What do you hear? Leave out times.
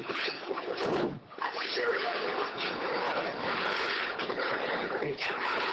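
A voice talking indistinctly throughout, with a few sudden sharp knocks.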